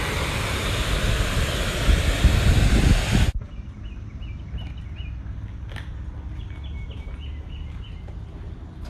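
Self-serve car wash high-pressure wand spraying water onto a car, a loud steady hiss that cuts off suddenly about three and a half seconds in. Then it is much quieter, with birds chirping in short repeated calls.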